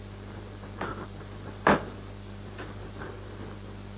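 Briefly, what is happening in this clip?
Handling noise from a selfie stick tripod being unwrapped and turned over in the hands.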